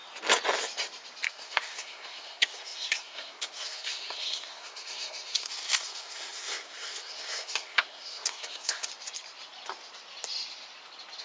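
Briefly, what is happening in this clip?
A person eating kimchi stew and rice: irregular chewing, smacking and slurping, with a spoon and chopsticks clicking against the bowls and pot.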